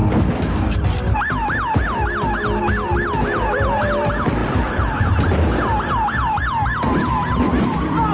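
Police car siren in yelp mode, sweeping up and down about four times a second. It breaks off briefly halfway, resumes, then holds a steady tone and falls away near the end.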